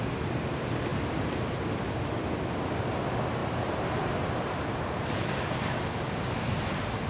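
Ocean surf breaking: a steady wash of crashing waves, swelling a little brighter about five seconds in.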